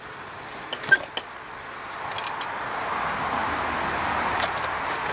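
A few light metallic clicks and a small ping as a hot steel cable is twisted in a vise. From about one and a half seconds in, a steady rushing noise swells up and holds.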